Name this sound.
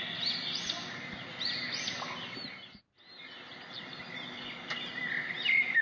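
birds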